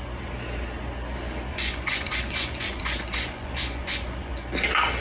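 Fine-mist pump spray bottle being pumped over the face: a quick run of about ten short hissing puffs, a few a second, starting about one and a half seconds in. A single brief louder sound follows near the end.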